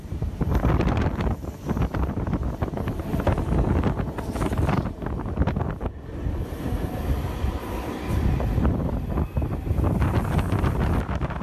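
Passenger train running at speed, heard from an open window of a railcar: a loud, steady rumble of wheels on the rails, broken by rapid clicks and rattles.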